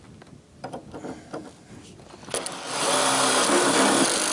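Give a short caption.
Cordless drill run hard against a car's trunk lid where a rear wing is being mounted.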